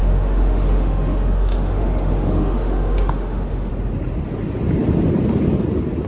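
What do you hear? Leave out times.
A steady rushing noise that swells and fades.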